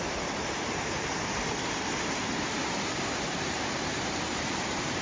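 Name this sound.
waterfall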